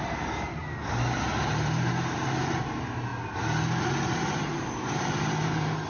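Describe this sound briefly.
Cat 657E scraper's diesel engine running steadily.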